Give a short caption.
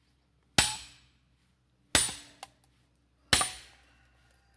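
A hammer striking the back of a hatchet that is driven into a round of black locust firewood.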